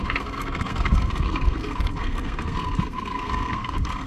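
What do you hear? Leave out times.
Engine oil trickling in a thin, steady stream from the loosened oil filter of a 7.3 IDI diesel into a bucket.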